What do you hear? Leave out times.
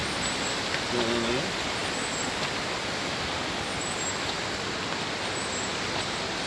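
Steady, even rush of a muddy river in flood.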